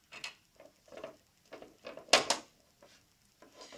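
Plastic egg-turning disc of a small incubator being handled on its plastic base: a string of light knocks and scrapes about every half second, the loudest a little past halfway.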